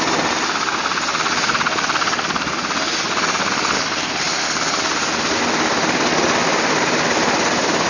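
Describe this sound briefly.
Jet aircraft engines running on a flight deck.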